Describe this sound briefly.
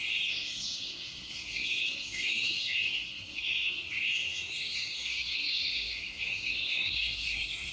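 Several small birds singing at once, a continuous chorus of overlapping high chirps and trills.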